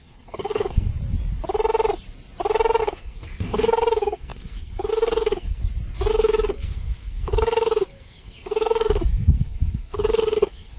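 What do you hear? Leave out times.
Male tortoise grunting during mating.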